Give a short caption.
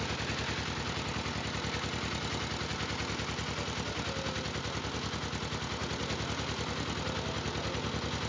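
Engine of a home-built rice-milling truck running steadily, a rapid even clatter of firing strokes, driving the belt-driven rice mill.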